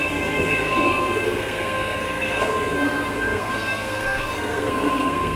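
Counter-rotating brush (CRB) carpet machine running steadily, a motor whine with several steady high tones over the rumble of its brushes scrubbing the carpet. This is the agitation of pet treatment into the pile before extraction.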